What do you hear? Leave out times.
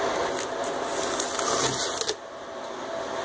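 Cardboard box and packing tape handled as the box is opened.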